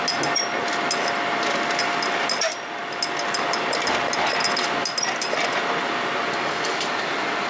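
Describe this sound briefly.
Small PPC plastic beads rattling and clicking against their jar and the weighing dish in quick irregular runs as they are shaken and scooped out, over a thin steady hum.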